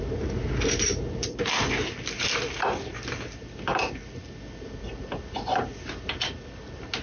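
Small metal mounting parts, a light bracket and its bolts, clinking and tapping as they are handled and fitted to a motorcycle's front fork: a scatter of short, separate clicks, the loudest in the first half.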